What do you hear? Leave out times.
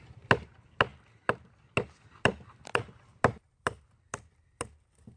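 Forged 80CrV2 steel knife chopping into an oak branch.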